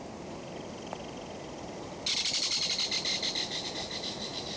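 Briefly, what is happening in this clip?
A bird's rapid rattling call.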